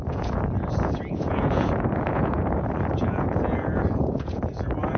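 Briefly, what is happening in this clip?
Wind buffeting the phone's microphone: a loud, steady rumbling rush with scattered short clicks and crackles.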